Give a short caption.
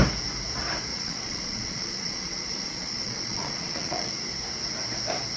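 Heavy chopping knife striking through raw chicken onto a wooden table.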